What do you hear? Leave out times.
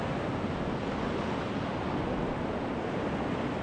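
Rushing whitewater of a river rapid, a steady dense roar of water.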